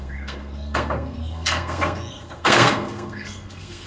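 Clunks and knocks from a pellet smoker's open lid and steel parts being handled, the loudest a heavy thump nearly three seconds in. A low hum runs underneath and stops about two seconds in.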